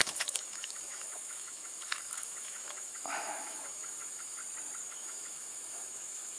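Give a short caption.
Steady high-pitched drone of insects, crickets or cicadas.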